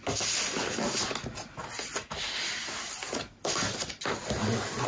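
A sheet of white cardstock being handled on a plastic scoring board, with irregular bursts of paper rustling and rubbing as it is picked up and slid off the board.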